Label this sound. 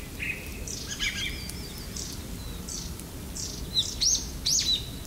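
bird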